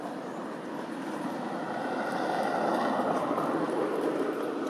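Rushing noise of a passing vehicle, swelling to a peak about three seconds in and then fading.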